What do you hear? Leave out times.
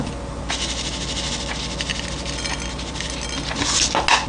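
Wooden chopsticks clicking lightly on a ceramic plate as food is arranged.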